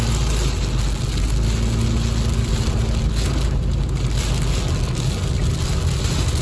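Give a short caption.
Steady drone of a car's engine and tyres on a rain-soaked road, heard from inside the cabin, with a rushing hiss of rain and road spray over it.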